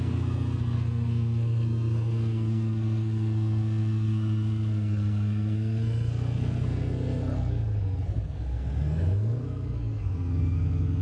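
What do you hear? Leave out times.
Dodge Challenger SRT Hellcat's supercharged 6.2-litre HEMI V8 running at a steady idle.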